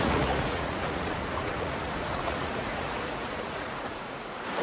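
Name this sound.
river rapids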